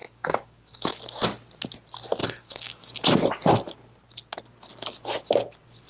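Vinyl LP jackets being flipped through and shuffled in a record bin: a run of irregular cardboard and plastic rustles and scrapes, loudest about three seconds in.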